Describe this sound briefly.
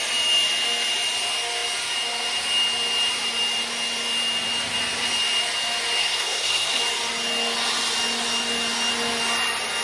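Cordless electric leaf blower running steadily, a high motor whine over rushing air.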